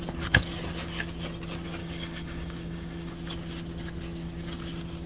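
A steady low hum under quiet room sound, with two small sharp knocks in the first second.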